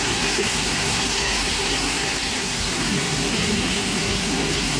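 Steady hum of workshop machinery running: a constant low drone with a few faint steady tones, unchanging throughout.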